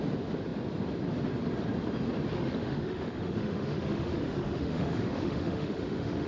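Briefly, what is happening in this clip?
Freight cars of a Union Pacific train rolling past close by: a loud, steady rumble of steel wheels on rail as the cars cross a railroad diamond crossing.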